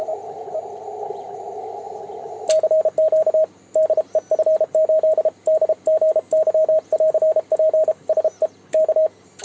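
Yaesu HF transceiver's receiver hiss through a narrow CW filter. A relay click follows about 2.5 s in, then the Morse code sidetone of a homemade single-lever paddle keying dots and dashes in a steady mid-pitched tone. Near the end another relay click sounds and the receiver hiss returns.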